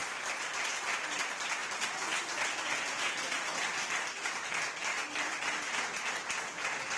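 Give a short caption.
Audience applauding: many hands clapping at once in a steady, sustained ovation.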